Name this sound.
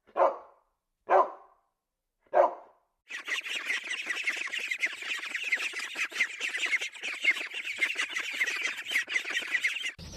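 dog, ducklings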